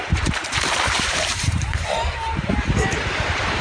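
Bare feet splashing and sloshing through a shallow stream of water over sand, a few irregular steps, with a sharp click about two seconds in.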